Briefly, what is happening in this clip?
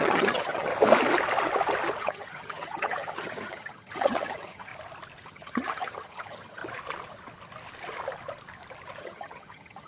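People wading through a shallow stream.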